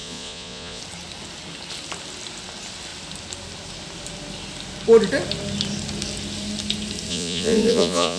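Noodle bondas deep-frying in hot oil in an aluminium kadai, a steady sizzle of bubbling oil. About halfway in a slotted ladle goes in to stir and turn them, and from then on a person's voice is heard over the frying.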